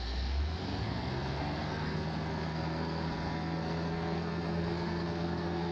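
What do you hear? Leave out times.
1955 Ford Thunderbird's Y-block V8 idling.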